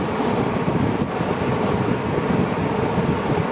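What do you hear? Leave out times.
Passenger express train running at speed, heard from on board: a steady rumble of wheels on the rails with wind noise on the microphone.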